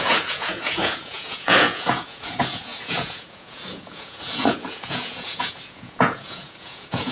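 Knife cutting pumpkin strips on a plastic cutting board, with the plastic food glove rustling as the hand gathers the pieces. Irregular knocks and taps, the sharpest just under two seconds in and another about six seconds in.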